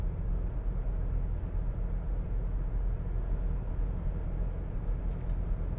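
Car cabin noise while driving at speed: a steady low rumble of engine and tyres on the road.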